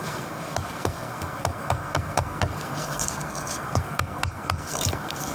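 Wooden mallet striking the spine of a knife to drive the blade into a stick, batoning an X for a pot-hanger notch: a series of sharp wooden knocks in two runs, about a dozen in all.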